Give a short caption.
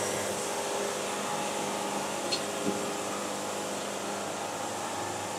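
Wood-Mizer LT70 Wide band sawmill running as its blade cuts through a board.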